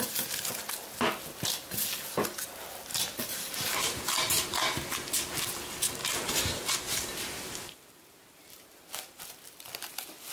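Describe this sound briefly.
Gloved hands mixing and kneading soft raisin dough in a glass bowl.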